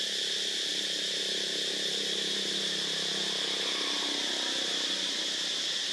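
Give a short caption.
Steady, high-pitched drone of insects calling in chorus.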